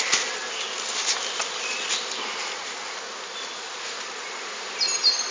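Honeybees buzzing steadily around an open hive, with a few light clicks in the first half second and a short high chirping near the end.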